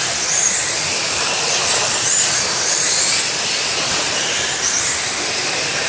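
Electric RC mod sprint cars racing on a dirt oval: a steady hiss with high-pitched motor whines rising and falling as the cars accelerate and lift through the corner.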